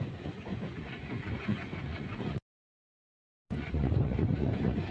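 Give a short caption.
Running noise of a moving train heard from aboard: a loud, continuous rumble and rattle of the carriage on the rails.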